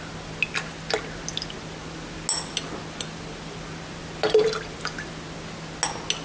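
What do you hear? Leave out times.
Glass bowl clinking and tapping against an aluminium pot while melted calendula salve is poured from it: a dozen or so separate sharp clinks.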